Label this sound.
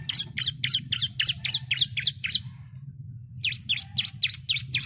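prinia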